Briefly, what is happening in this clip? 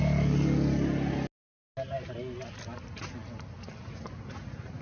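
A motor vehicle engine hums low and steady, growing louder as if coming closer.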